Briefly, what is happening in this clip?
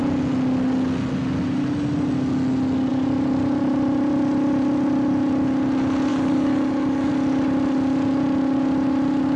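Engines of heavy earthmoving machinery running steadily.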